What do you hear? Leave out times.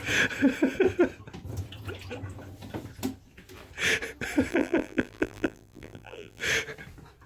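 An elderly woman laughing hard in four or five fits of rapid, pulsing 'ha-ha' sounds, with wheezy gasping breaths drawn in between.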